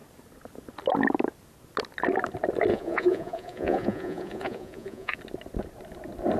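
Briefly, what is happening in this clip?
Muffled water sloshing and gurgling around an action camera in its waterproof housing as it moves through the water, with irregular knocks and bumps on the case.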